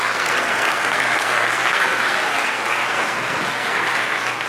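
Audience applauding steadily, cut off suddenly at the very end.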